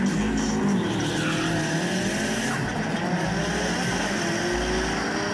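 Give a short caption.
Subaru Impreza's engine pulling hard from a standing start down a drag strip, its pitch climbing as it revs.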